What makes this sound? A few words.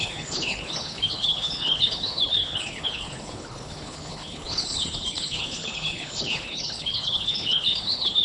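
songbird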